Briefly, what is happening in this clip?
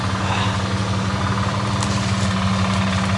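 A steady low mechanical drone runs throughout, with scattered sharp snaps and rustles of twigs and leaves as someone walks through forest undergrowth.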